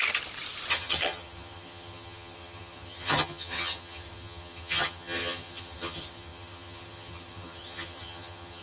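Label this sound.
water splashing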